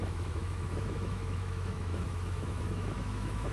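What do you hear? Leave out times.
Backhoe loader's diesel engine running, heard from the operator's seat in the cab.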